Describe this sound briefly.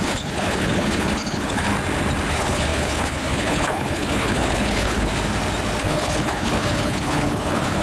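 Kobelco SK200 excavator's diesel engine running steadily under working load, with a thin hydraulic whine and occasional clanks as the bucket digs and spreads loose soil.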